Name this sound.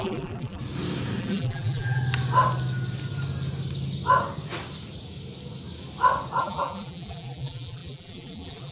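animal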